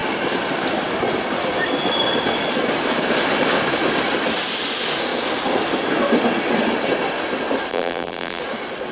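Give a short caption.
Electric-hauled passenger train rolling slowly past along a platform.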